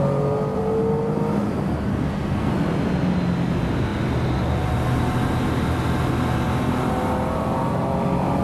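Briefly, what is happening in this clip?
Triumph Street Triple R's inline three-cylinder engine running on the move, under a constant rush of wind and road noise.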